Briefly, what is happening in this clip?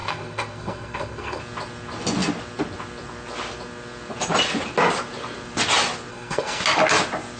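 Metal tooling clinking and clanking at a milling machine spindle as a half-inch collet and a drill chuck are fitted.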